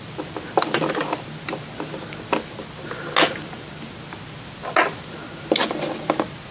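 Scattered light clicks and taps of small plastic paint pots and a plastic model wing being handled and set down on a workbench, with two sharper knocks about three and a half and five seconds in.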